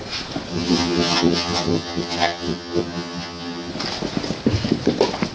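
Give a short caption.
Four-week-old Labrador puppies scuffling and playing on carpet: an irregular patter of small knocks and scrabbling from paws, bodies and toys.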